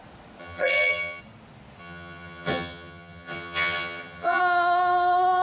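A child's short high yell, then a football kicked hard on a tiled floor with one sharp thud and two smaller knocks as it strikes and bounces, then a child's long, loud, high-pitched held shout that wavers near the end.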